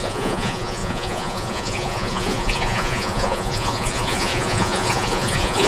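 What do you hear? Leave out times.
Engine coolant pouring and trickling out of the LS V8 as its water pump is pulled off, splashing into a drain pan in a steady stream. A few light clicks and knocks from the pump being handled.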